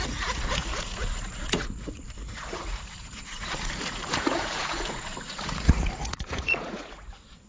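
Water splashing and sloshing around a kayak while a hooked piraputanga is fought close to the boat, with a steady high whine in the background that stops about seven seconds in.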